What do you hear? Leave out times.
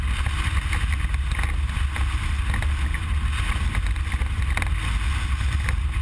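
Ford Explorer prerunner at speed over a desert dirt road, heard from inside the cab: steady engine drone over a deep, unbroken rumble and a dense hiss of tyre and road noise.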